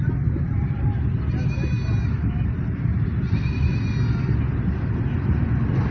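ZCU-20 class diesel-electric locomotive approaching with a freight train: a steady low engine rumble, with two horn blasts of about a second each, the first about a second in and the second about three seconds in.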